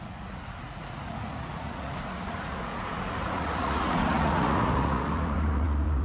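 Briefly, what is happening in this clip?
A car driving past on the street.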